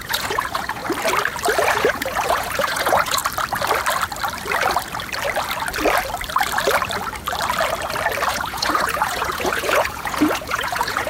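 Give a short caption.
Small lake waves lapping and splashing, a faint, irregular patter of water.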